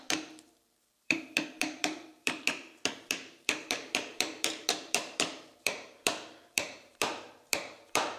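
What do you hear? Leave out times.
Soft-faced mallet tapping a part into place in a milling machine's cast-iron saddle.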